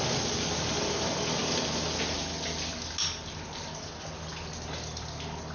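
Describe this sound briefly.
Garden hose spraying water over a car's body, a steady hiss over a low steady hum.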